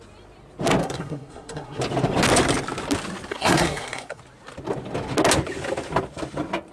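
A run of about four loud, irregular thumps and knocks, each followed by a short rattling clatter.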